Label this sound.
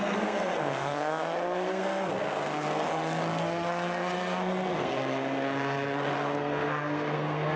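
race cars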